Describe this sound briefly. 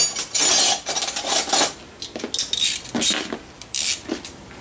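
Small loose metal hardware, screws and bolts, clinking and rattling as it is handled by hand.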